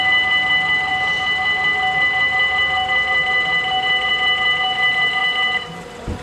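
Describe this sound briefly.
Level-crossing warning bells ringing with a loud, quickly pulsing multi-pitched tone while the barriers come down.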